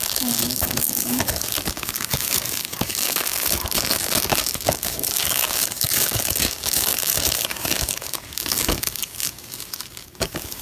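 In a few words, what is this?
packaging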